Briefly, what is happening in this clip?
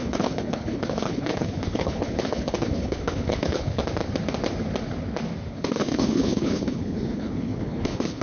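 An electrically fired fireworks barrage: a dense, continuous rattle of bangs and crackles.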